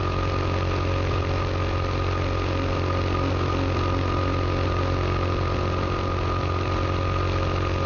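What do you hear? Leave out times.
Mini bike's small single-cylinder engine, fitted with a 22 mm carburetor that is still jetted slightly lean, running steadily as the bike is ridden.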